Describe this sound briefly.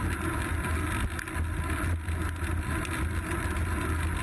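Steady low rumble of wind and road vibration picked up by a camera mounted on a moving bicycle's seat post, with faint scattered knocks.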